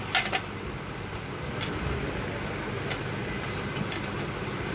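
A few short, sharp clicks and taps as small parts and a round tin container with its lid are handled: two close together about half a second in, then single ones near two and three seconds and at the end. There is steady background noise underneath.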